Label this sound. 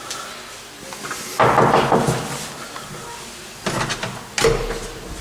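door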